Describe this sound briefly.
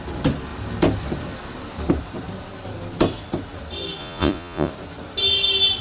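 Heavy meat cleaver chopping meat and bone on a round wooden chopping block.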